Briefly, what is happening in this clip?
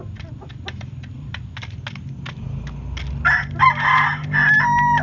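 Chickens pecking pellet feed from a metal trough: a quick, irregular run of sharp ticks as beaks strike the pellets and trough.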